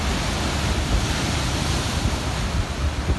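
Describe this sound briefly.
Rough surf breaking and surging across a river-mouth bar, with strong wind buffeting the microphone as a steady low rumble.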